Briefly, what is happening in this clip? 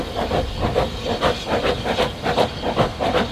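Narrow-gauge steam locomotive pulling its train away.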